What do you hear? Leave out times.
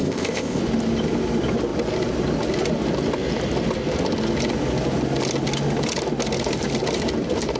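Jeep Wrangler's engine running as it drives over a bumpy dirt trail, heard from inside the cab, with knocks and rattles.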